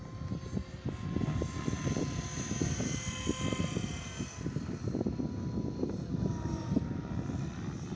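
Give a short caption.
Align T-Rex 500 electric RC helicopter flying 3D aerobatics: the motor and rotor whine rises and falls in pitch as the blades load and unload, with wind noise on the microphone underneath.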